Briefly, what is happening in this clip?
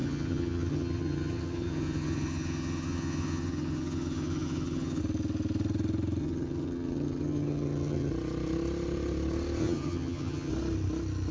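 Yamaha PW50 mini motorcycle's small two-stroke single-cylinder engine running steadily as it is ridden, with a few brief dips as the throttle eases and a slight rise in pitch later on.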